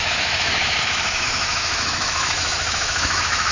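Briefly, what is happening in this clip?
Steady hissing outdoor noise, with a few faint taps.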